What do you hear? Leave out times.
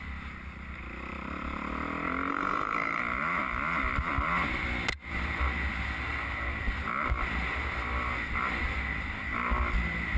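Dirt bike engine revving up and down as the bike is ridden along a trail.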